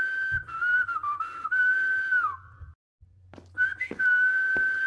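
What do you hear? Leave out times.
A person whistling a slow tune in two phrases of long held notes that dip and slide downward.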